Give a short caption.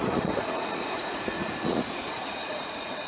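Alstom Citadis low-floor tram running past and rounding a curve.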